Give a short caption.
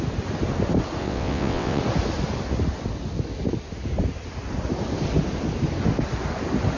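Ocean surf breaking and washing up a sandy beach in repeated swells, with wind buffeting the microphone.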